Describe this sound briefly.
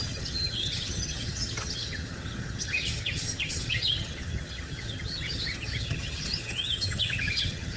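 Several songbirds calling and singing faintly throughout, with short chirps and a few rapid trills, over a steady hiss of light spring rain.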